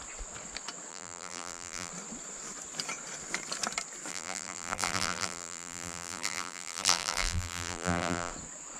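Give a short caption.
Steady high-pitched insect chorus.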